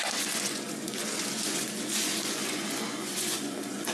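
Bubble wrap and plastic packaging rustling as they are handled in a cardboard box: a brief loud crinkle at the start, then a few faint, scattered rustles.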